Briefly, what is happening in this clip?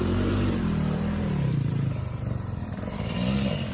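Off-road motorcycle engines revving up and down repeatedly as the bikes are worked slowly through deep mud.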